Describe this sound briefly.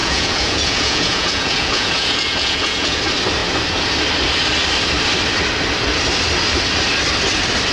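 Freight train of tank cars and covered hoppers rolling past, steel wheels running on the rails with a steady, loud rolling noise.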